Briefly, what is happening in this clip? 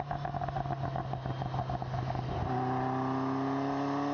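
Ferrari F40's twin-turbo V8 through a Tubi Style exhaust, driven hard on a track.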